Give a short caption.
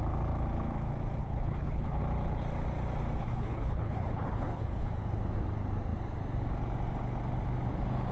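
Single-cylinder engine of a Bajaj Avenger Cruise 220 motorcycle running under way through hill corners, its note shifting in pitch a few times with the throttle, over steady wind and road noise.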